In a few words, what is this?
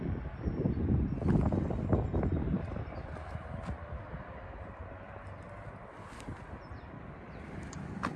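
wind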